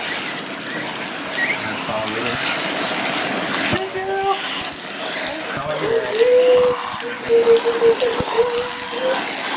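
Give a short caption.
Indistinct voices of people talking and calling out.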